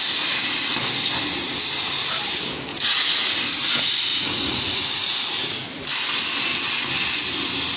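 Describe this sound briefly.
CNC plasma cutting torch hissing as its arc cuts steel plate.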